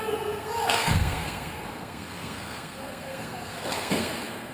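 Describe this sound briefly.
Ice hockey play: sharp knocks of puck and sticks.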